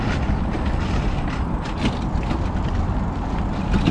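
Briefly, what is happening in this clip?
Bicycle riding noise on a dirt and gravel riverside path.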